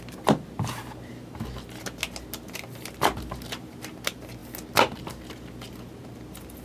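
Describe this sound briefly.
Trading cards being handled and sorted.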